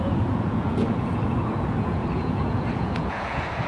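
Caterpillar 416D backhoe's turbo diesel engine idling steadily, with a sharp click about a second in and a fainter one near the end.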